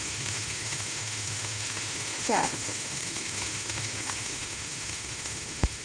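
Chopped onions, green chillies and potato pieces sizzling in hot oil in a pan, with a steady crackling hiss. A single sharp knock sounds near the end.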